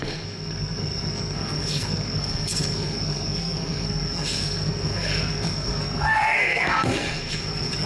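Aikido throws and breakfalls on tatami: a few soft thuds over a steady hall hum, then a shout about six seconds in and a sharp slap of a body hitting the mat just after.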